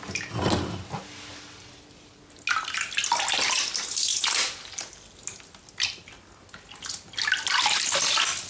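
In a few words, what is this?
water splashing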